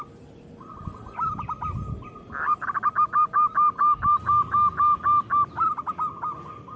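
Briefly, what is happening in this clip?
Zebra dove (Indonesian local perkutut) cooing: rapid staccato trilled coos.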